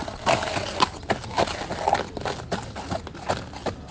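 Horse's hooves crunching on a gravel path as it walks and then trots, mixed with the handler's footsteps: a run of irregular crunchy steps, densest and scuffing in the first second.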